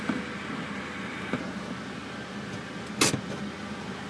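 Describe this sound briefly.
Car engine idling steadily, heard from inside the cabin.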